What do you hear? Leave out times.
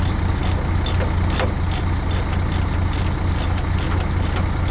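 Heavy diesel truck engine idling steadily.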